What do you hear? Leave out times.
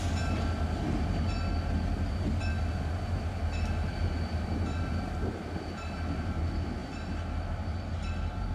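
Diesel locomotives led by an EMD SD40T-2 with its 16-cylinder two-stroke 645 engine, running with a steady low drone as the train moves slowly.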